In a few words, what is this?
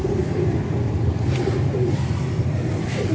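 pigeon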